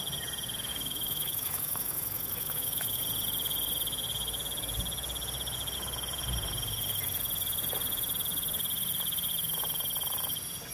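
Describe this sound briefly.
Forest insects trilling.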